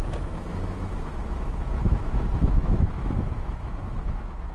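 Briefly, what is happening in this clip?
Cabin noise of a 2015 Volkswagen Jetta 1.8-litre turbo four-cylinder on the move.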